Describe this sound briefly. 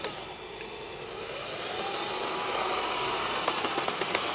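Remote-controlled Liebherr 634 crawler loader model working sand, its electric motors whining and gliding up and down in pitch as it drives and maneuvers.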